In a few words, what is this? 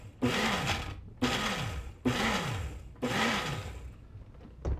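blender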